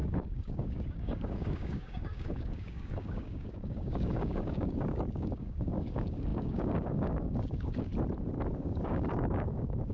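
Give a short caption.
Strong wind buffeting the microphone in a steady low rumble over shallow seawater sloshing around wading legs.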